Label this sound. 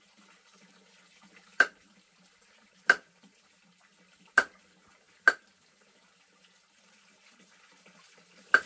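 knocks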